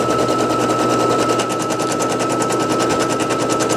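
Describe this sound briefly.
Brother PE800 embroidery machine stitching out a design: a rapid, even clatter of needle strokes over a steady motor whine.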